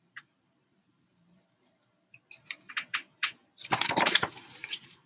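Paper page of a hardcover picture book being handled and turned: a few soft taps and crinkles, then a louder papery rustle about three and a half seconds in as the page turns over.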